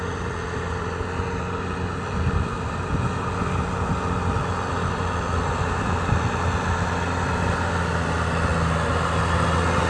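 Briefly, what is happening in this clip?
Kubota M6040 SU tractor's four-cylinder diesel engine running steadily under load while it works a flooded rice paddy with a rear rotary tiller. It grows steadily louder as the tractor comes closer.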